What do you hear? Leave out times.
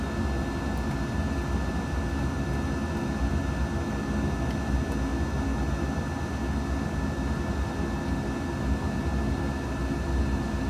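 Steady drone of a running fan, even and unbroken, with a faint constant high whine above it.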